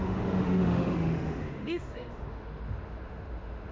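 A car passing close by on the road, its engine and tyre noise dying away about one and a half seconds in, leaving quieter traffic hum.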